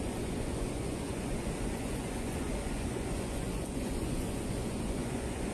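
Steady rushing of river water: an even noise that holds at one level without breaks.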